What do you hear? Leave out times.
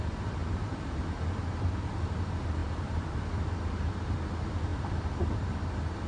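Road noise heard inside a moving car's cabin at highway speed: a steady low rumble of tyres and engine.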